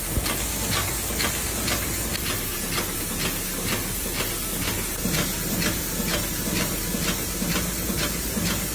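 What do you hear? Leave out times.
Juice-pack filling and packaging machinery running: a steady hiss with fast, regular clicking and a low hum.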